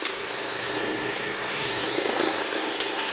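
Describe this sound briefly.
A puppy eating from a metal bowl.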